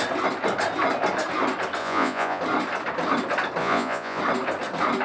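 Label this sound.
diesel engine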